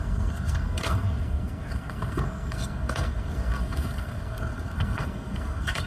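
Steady low rumble with a handful of sharp knocks spread through it, the loudest four about two seconds apart. It cuts off abruptly near the end.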